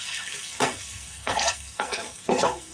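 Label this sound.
spoon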